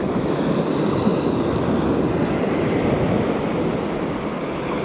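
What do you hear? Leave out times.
Steady wash of surf breaking on the beach, with wind noise on the microphone.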